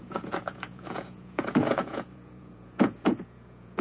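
Rummaging: irregular knocks, clicks and rustles in short clusters as a cardboard box, a dresser and a wooden wardrobe are searched by hand.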